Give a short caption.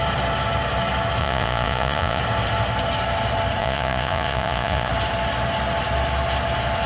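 Jet BDB-1340A metal lathe running without cutting, its spindle and gears turning: a steady mechanical hum with a constant whine.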